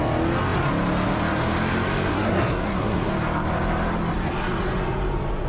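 Dodge Hellcat's supercharged V8 at full throttle, heard from inside the cabin as the car accelerates hard. The engine note climbs in pitch, breaks briefly for an upshift about two and a half seconds in, then climbs again.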